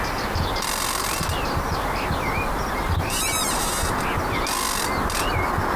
Barrio Plateria, Monteagudo, Murcia, España - Biofonía
Ciprés crujiendo al mecer del viento, una suerte de chicharra simulada.
Grabado con Zoom H3VR.
Cypress cracking in the swaying of the wind, a kind of simulated cicada.
Recorded with Zoom H3VR.
14 April 2021, 11:51